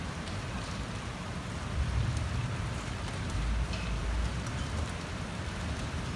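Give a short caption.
Steady heavy rain falling, with the first small hailstones mixed in, ticking sharply now and then.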